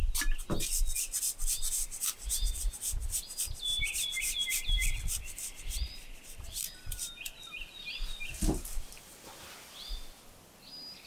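Parmesan cheese being grated by hand over a plate of pasta: a dry rasping with many small clicks. A bird calls in several quick runs of short falling chirps, and there is a low rumble at the start.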